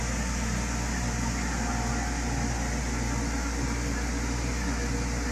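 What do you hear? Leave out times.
Air hockey table's blower fan running steadily: a low hum under an even airy hiss.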